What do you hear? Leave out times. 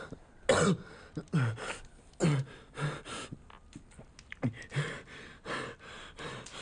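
A person coughing in repeated short fits, with gasping breaths between them.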